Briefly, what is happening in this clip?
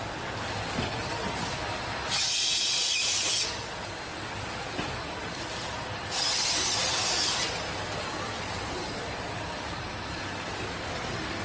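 A kitchen towel roll film-wrapping machine running steadily.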